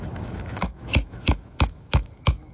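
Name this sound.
hammer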